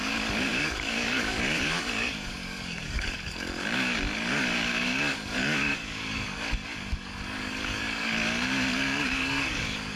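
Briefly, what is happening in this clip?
A 2010 Yamaha YZ250F's single-cylinder four-stroke engine, ridden on a dirt trail, its revs climbing and falling over and over with throttle and gear changes. Short knocks and clatter from the bike run through it.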